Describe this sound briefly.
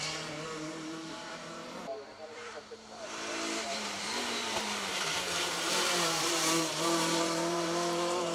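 Renault Clio 2 Cup race car's two-litre four-cylinder engine at full throttle, its pitch climbing and dropping again and again through gear changes and corners.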